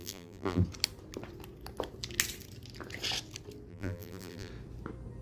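Plastic tamper seal being torn and peeled off a bottle cap, with scattered crinkles, small snaps and clicks of handled plastic.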